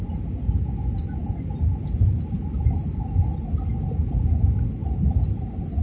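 Cabin noise inside an easyJet Airbus A320-family airliner on its descent to land: an uneven low rumble of engines and airflow with a steady mid-pitched drone over it.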